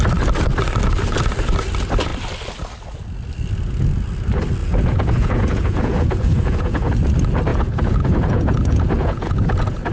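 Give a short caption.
Mountain bike riding on a dirt trail: wind buffeting the microphone and tyre noise, with scattered clatters over bumps.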